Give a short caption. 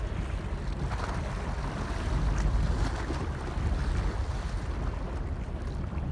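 Wind buffeting the microphone in an uneven low rumble, over the wash of choppy water.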